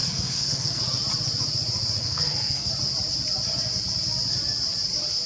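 Steady high-pitched insect drone, one unbroken tone, over a low pulsing rumble that eases after the first few seconds.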